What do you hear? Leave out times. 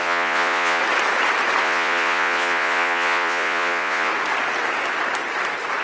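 Audience applause in a hall.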